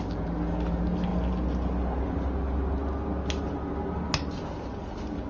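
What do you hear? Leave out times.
Small metal clicks and taps as a model engine's crankcase is handled and a hex driver is worked onto a connecting-rod screw. A few sharp clicks stand out.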